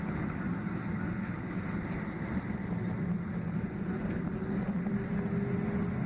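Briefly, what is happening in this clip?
Steady cabin drone inside a Boeing 767-300ER taxiing, its General Electric CF6-80C2B6 engines running at low power, with airflow hiss over a low hum.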